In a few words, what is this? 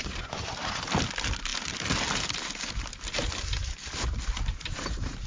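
rustling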